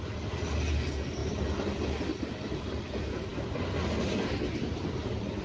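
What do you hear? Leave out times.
Loaded CSX coal cars of a freight train rolling past close by.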